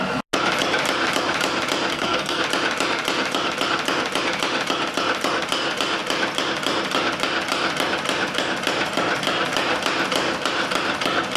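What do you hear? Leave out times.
Mechanical power hammer pounding a red-hot white steel chef's knife blank in a fast, even run of blows, forging the blade to shape.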